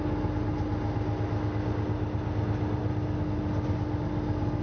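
Lobster fishing boat's engine and deck machinery running with a steady low drone, with a constant hum held on one note over it.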